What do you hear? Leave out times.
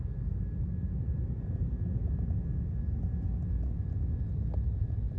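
Airbus A350-941's Rolls-Royce Trent XWB jet engines at takeoff thrust during its takeoff roll, heard across the airfield as a steady low rumble.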